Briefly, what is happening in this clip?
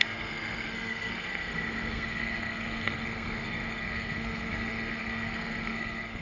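Wind rushing over an action camera's microphone while riding a road bike at speed, with a steady hum underneath.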